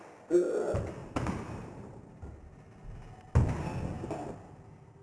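A series of heavy thuds and smacks from a staged fistfight, about four in all. The loudest comes about three and a half seconds in, as a man's body hits the floor.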